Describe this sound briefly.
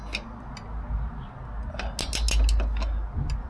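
Ratcheting torque wrench tightening a motorcycle's rear axle nut towards 70 Nm.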